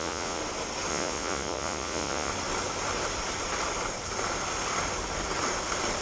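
Steady rushing wind on the microphone of a moving skier's body-worn camera, mixed with skis sliding over groomed snow.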